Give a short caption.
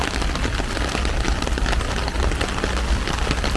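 Heavy rain falling on an umbrella overhead: a dense, steady patter of drops with a low rumble underneath.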